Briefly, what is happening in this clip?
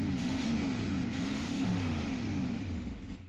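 Boat's V8 sterndrive engine on its first run after winter storage.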